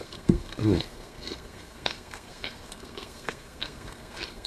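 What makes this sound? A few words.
chewing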